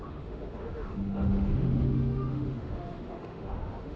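A motor vehicle's engine hums steadily, loudest in the middle for about a second and a half, over street noise and faint distant voices.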